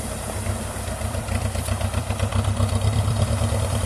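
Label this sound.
van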